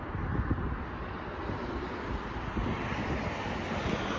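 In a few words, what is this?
steam train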